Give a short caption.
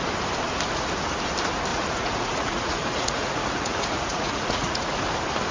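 Steady rain: an even hiss of falling rain with scattered small drop ticks.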